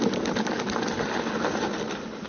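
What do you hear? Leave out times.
Steel hardtail mountain bike ridden over a rocky trail. The tyres crunch over stones, with frequent knocks and rattles from the bike, and wind buffets the handlebar camera's microphone.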